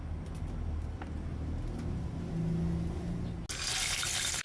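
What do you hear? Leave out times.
Pork belly frying in hot oil in a wok.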